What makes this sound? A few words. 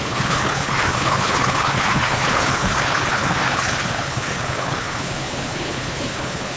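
rain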